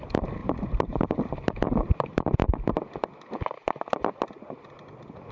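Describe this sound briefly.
Mountain bike rolling fast over a dirt trail, with a dense, irregular rattle and knocking from the bike over the bumps. Wind rumbles on the microphone, dropping away briefly a few times.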